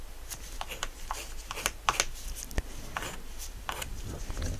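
Soft, irregular scrapes and light clicks, about two a second, of small plastic craft items and tools being handled on a tabletop while working with epoxy resin.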